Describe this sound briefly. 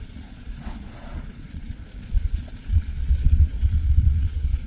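Oil sizzling steadily in a small pan over an open brushwood fire, under a low, uneven rumble of wind on the microphone.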